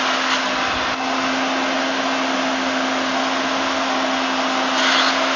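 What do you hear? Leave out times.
Hot-air rework gun blowing steadily.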